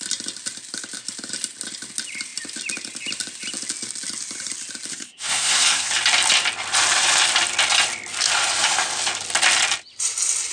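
Popcorn kernels popping in a frying pan under a glass lid, a dense crackle of many small pops. About four and a half seconds in it cuts to louder rustling and crunching as hands toss through a tray of caramel-coated popcorn.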